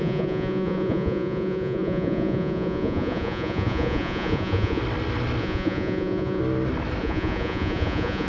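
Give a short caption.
Sport motorcycle engine at track pace, revving up through the gears with quick upshifts where the pitch climbs and drops back.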